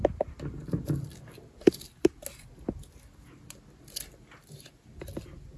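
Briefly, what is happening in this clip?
A spatula stirring and scraping thick strawberry ice cream base in a glass blender pitcher.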